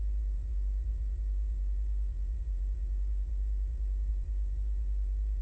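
Steady low electrical mains hum with a stack of evenly spaced overtones, unchanging throughout.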